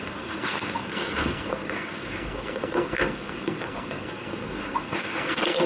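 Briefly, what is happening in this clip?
Handling sounds of a phone box: scattered rustles, scrapes and light taps of cardboard and the box's tray as a Samsung Galaxy Note8 is lifted out and turned over in the hands.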